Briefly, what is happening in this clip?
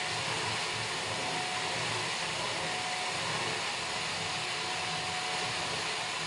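Canister vacuum cleaner running steadily as its floor nozzle is pushed over a rug: an even rushing hiss with a thin whistle that comes and goes.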